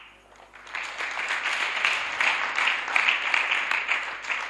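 Congregation applauding, swelling about a second in and dying away near the end.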